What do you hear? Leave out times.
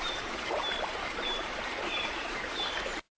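Flowing stream ambience, an even rushing of water with faint high chirps now and then. It seems to be a loop.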